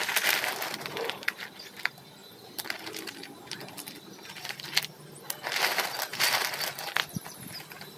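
Dry chunks of grey clay clinking and rustling against each other and a metal plate as a hand stirs through them. It is faint, with a burst at the start and another about five and a half seconds in, and single clicks between.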